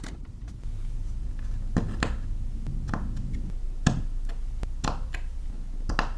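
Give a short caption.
LEGO Technic plastic parts clicking and snapping together as they are assembled by hand: many light clicks with a few sharper snaps.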